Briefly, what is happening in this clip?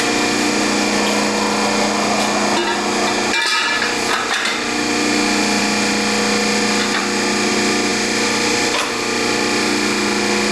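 Hydraulic tube bender's pump running with a steady hum while a steel exhaust tailpipe is bent.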